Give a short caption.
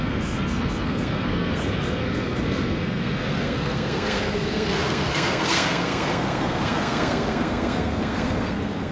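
Four Blue Angels F/A-18 Hornet jets flying in diamond formation: a steady jet-engine roar.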